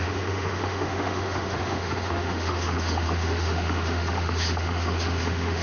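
Heavy diesel earthmoving machinery running steadily under a deep, even hum, with frequent short clanks and rattles throughout and a sharper hissing clank just before the end.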